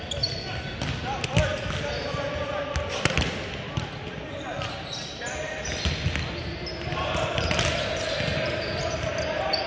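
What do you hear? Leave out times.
Volleyballs being struck and bouncing off a hardwood gym floor: irregular sharp slaps and thuds echoing around a large gym, over a steady chatter of players' voices.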